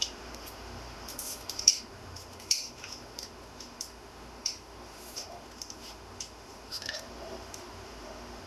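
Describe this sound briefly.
Fingers peeling the shell off a balut (boiled fertilized duck egg).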